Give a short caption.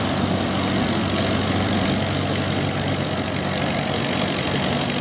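Farmall farm tractor's engine running steadily under load as it pulls a weight-transfer sled.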